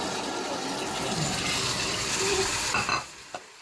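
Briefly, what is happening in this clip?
Raw rice poured into a stainless steel pan of frying onion, garlic, ginger and spices, the hot oil sizzling.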